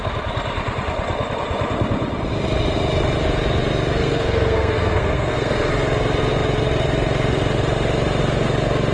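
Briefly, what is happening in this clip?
Mini bike's small single-cylinder engine under throttle, pulling from walking pace up to about 30 mph.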